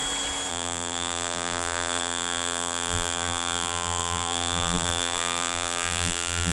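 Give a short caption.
Foam GeeBee radio-control model plane flying overhead, its motor and propeller giving a faint thin whine that dips and rises in pitch a few times as the throttle changes.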